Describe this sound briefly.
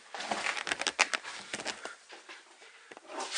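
Scuffing, rustling and a quick run of small clicks and knocks, from someone clambering through a wooden-framed wall opening over debris.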